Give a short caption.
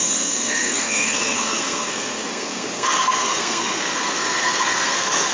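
Jeweller's handheld rotary tool running steadily while polishing a silver flower earring, a constant hiss with a faint steady whine.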